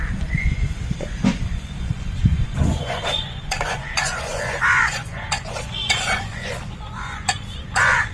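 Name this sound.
animal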